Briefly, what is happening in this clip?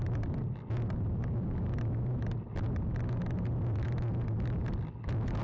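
Mountain bike rattling and clattering over a rough downhill singletrail, with heavy wind rumble on the microphone and a steady stream of sharp knocks from the bike.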